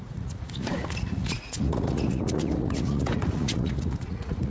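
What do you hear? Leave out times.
Tennis rally on a hard court.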